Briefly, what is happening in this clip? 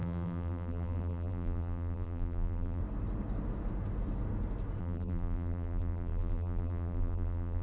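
A car being driven: a steady low engine and road rumble.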